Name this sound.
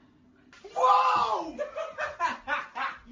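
scream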